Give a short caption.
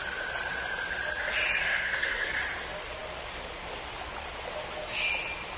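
Outdoor ambience of a steady rushing hiss with birds calling.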